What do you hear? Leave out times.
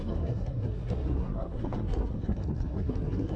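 Loud, steady rumble of wind buffeting the microphone on a moving boat, heaviest in the low end with no let-up.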